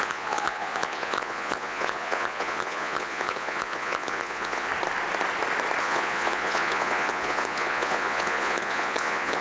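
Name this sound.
crowd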